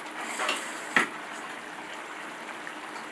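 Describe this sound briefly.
Chicken gravy simmering and sizzling in a pan with a steady hiss, with now and then a short knock or scrape of the spatula against the pan.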